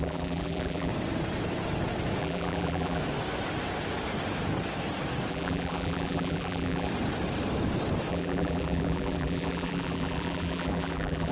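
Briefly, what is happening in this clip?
Sodi rental go-kart engine heard from on board, revving up and down through the corners, mixed with heavy wind and road noise.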